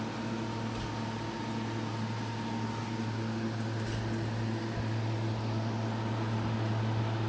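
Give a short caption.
Steady low electrical hum of an aquarium sump filter's pump, with a faint hiss and a few faint ticks.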